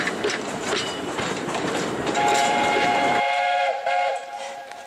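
Narrow-gauge railway carriages rolling past with rhythmic wheel clatter over the rail joints, then a steam locomotive's whistle sounding about two and a half seconds in: one long chord-like blast, the loudest sound here, with a brief break near the end as the carriage noise cuts away.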